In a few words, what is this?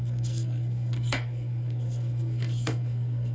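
photocards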